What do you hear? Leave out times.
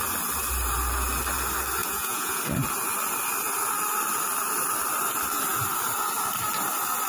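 Steady hiss of dental suction drawing air through the Nola dry-field retractor and its tubing.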